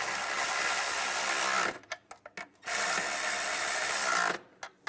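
Cordless electric ratchet running in two spells of about two seconds each, driving down the two nuts on an engine bracket, with a few short clicks between and after them.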